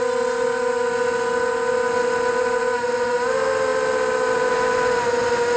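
Electric motors and propellers of an FPV multirotor drone whining steadily as it flies, heard from on board. The pitch rises a little about three and a half seconds in, then slowly eases back down.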